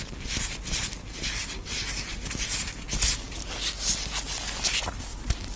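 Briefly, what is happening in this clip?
White rubber gloves rubbed together and moved close to the microphone.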